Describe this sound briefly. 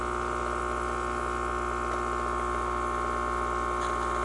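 Hamilton Beach 40729 espresso maker's pump running with a steady electric buzzing hum, pushing water and steam through the machine.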